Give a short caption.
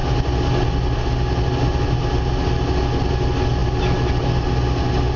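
Combine harvester running steadily while unloading corn through its auger: a continuous low engine drone with a faint steady whine.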